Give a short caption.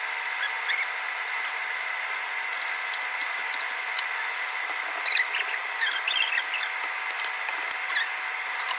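Steady background hiss with a faint high whine, and light clicks of a spoon, bowl and plates.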